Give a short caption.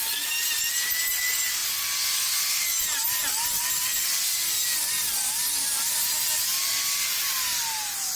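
Hand-held electric angle grinder grinding into wood, its high whine dipping in pitch again and again as the disc bites under load, over a steady hiss of abraded wood.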